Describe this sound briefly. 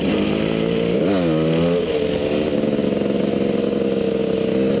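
Gas Gas 300 two-stroke dirt bike engine under way, revving up and dropping back again and again as the throttle is worked and gears are changed, its pitch climbing and falling many times.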